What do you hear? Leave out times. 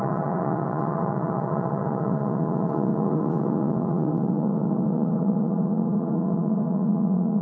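A large symphonic gong, about 60 inches across, keeps up a sustained, shimmering wash of many overlapping tones, deepest and strongest in its low hum. No single strike stands out.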